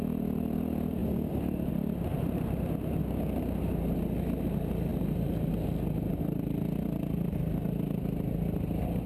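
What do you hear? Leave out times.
Motocross bike engine ridden hard on a dirt track, heard loud from the rider's helmet camera.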